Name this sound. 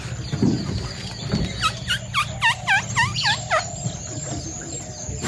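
bird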